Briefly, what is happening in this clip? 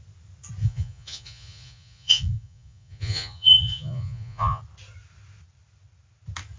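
Scattered sharp clicks and taps from a computer mouse and keyboard, about half a dozen spread out, over a faint low hum.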